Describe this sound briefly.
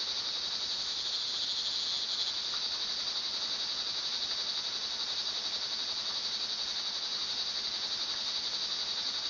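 Crickets calling in a dense, continuous high-pitched chorus, with faint rain beneath.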